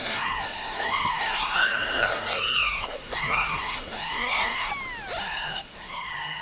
Kittens: The screeching of 3 week old kittens is very distinct. Real kittens can be heard here. It is high-pitched and a “close-up” of these sounds coming from these tiny creatures. By overlapping some of the screeching it creates the illusion of more kittens. A slight purr can be heard which comes from the mother. Recorded with the Zoom H6, Rode NTG.
animal, meowing, kitten, meow, kittens, cute, OWI, purr, cat